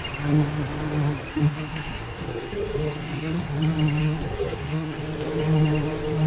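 Honeybee buzzing in flight, a low hum that swells and fades as it moves about. Faint short high chirps repeat about once a second.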